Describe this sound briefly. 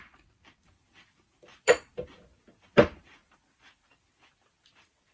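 Close-up eating sounds: chewing and wet mouth smacks as rice, dal and pork are eaten by hand, in scattered short clicks.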